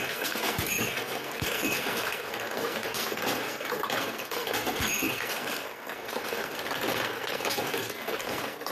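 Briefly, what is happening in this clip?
Vintage pachinko machine's rear mechanism running: steel pachinko balls clattering and clinking through the ball-handling works in a steady metallic rattle.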